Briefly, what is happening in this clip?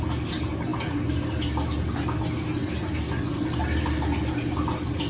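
Steady low room hum with faint, scattered small clicks and ticks.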